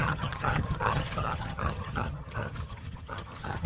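A dog panting close to the microphone in a steady rhythm of about three to four breaths a second. Low rumble and knocks from the harness-mounted camera jostling are loudest in the first second.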